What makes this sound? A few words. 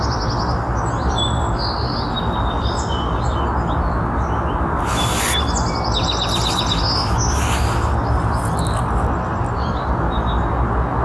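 songbird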